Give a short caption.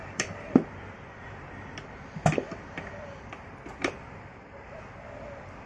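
Restored Leyland Leopard bus gear selector being shifted by hand through its gate: a series of sharp, unevenly spaced metallic clicks as the lever snaps into each gear position.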